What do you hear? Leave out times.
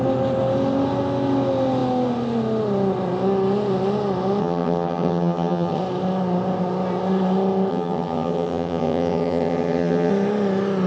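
6.7 Cummins diesel in a Dodge Ram pull truck running at full throttle under the load of a pulling sled.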